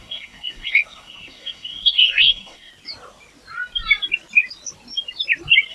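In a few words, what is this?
bird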